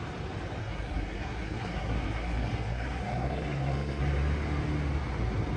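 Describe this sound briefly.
Steady city street traffic noise with a double-decker bus engine running close by.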